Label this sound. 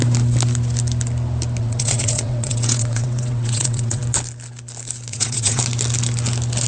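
plastic wrap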